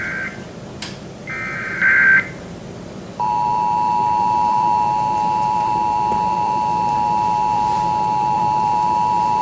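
Emergency Alert System test alert from a Sage EAS ENDEC. First come two one-second bursts of the SAME header data tones, a second apart. About three seconds in, the steady two-tone attention signal (853 and 960 Hz) starts, sounds for about eight seconds, and stops at the end.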